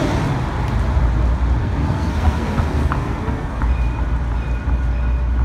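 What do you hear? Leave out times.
Steady low rumble of street traffic, with wind on the microphone.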